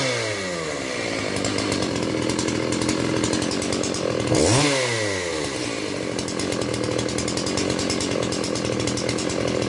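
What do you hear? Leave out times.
Makita 6400 two-stroke chainsaw cutting through a log at high revs under load.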